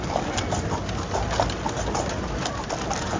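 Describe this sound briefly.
Horse's hooves clip-clopping on the asphalt as it pulls a century-old buggy, over the low rumble of the buggy rolling along the road.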